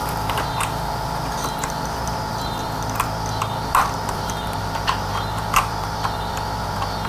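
Scattered small clicks and ticks as a motorcycle clutch cable and clutch lever are handled, with one sharper click about three and a half seconds in, over a steady low hum.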